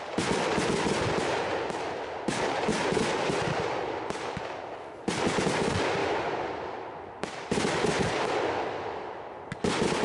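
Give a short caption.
Fireworks display: aerial shells bursting and comets launching in rapid volleys.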